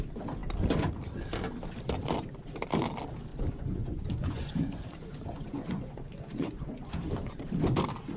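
Lake water sloshing against the side of a small aluminum jon boat over a low wind rumble on the microphone, with a few sharper slaps, about a second in, around three seconds in, and near the end.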